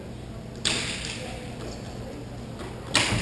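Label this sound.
hockey puck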